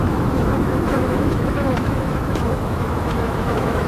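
Flies buzzing, a faint wavering drone over a steady low rumble of ambience, with a few light ticks.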